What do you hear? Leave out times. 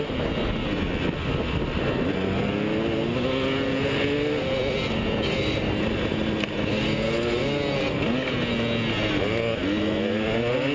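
Dirt bike engine being ridden hard. Its pitch climbs and drops back again and again as the throttle is opened and eased.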